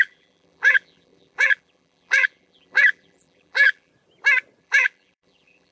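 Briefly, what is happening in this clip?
Pied avocet calling.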